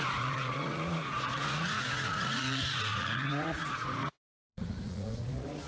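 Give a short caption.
Nissan 240SX drift car sliding, its engine revs climbing and dropping over and over while the tyres screech.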